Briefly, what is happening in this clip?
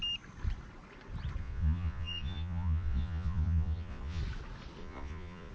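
Wind buffeting the microphone in uneven low gusts.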